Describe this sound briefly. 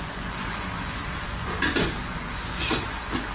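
A red plastic curry powder container being shaken and tapped over a pot of stockfish.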